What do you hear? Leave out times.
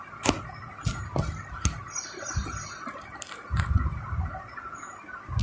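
Writing by hand.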